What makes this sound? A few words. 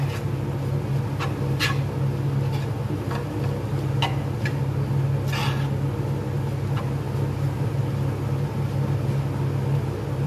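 frying pan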